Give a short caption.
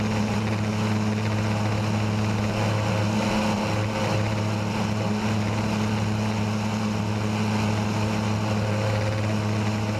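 Aerotrek A220 light aircraft's Rotax 912 flat-four engine and propeller running at takeoff power through the takeoff run and climb-out, a steady low drone with a rush of wind noise on the microphone.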